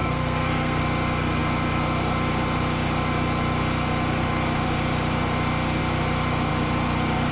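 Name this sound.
generator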